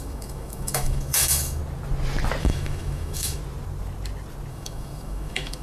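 Metal clinks and clicks of a folding Allen-key multi-tool being handled while a dropper-post remote lever is fitted to a handlebar, with one sharp click about one and a half seconds in and a dull knock near the middle.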